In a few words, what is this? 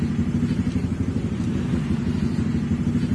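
motorcycle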